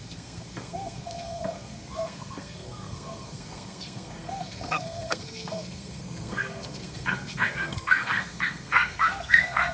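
Dog whimpering: short, soft, rising-and-falling whines through the first half, then a quicker, louder run of whines from about two-thirds of the way in.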